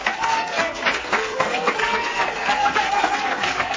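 A crowd applauding and cheering: a dense patter of clapping with voices rising and falling over it.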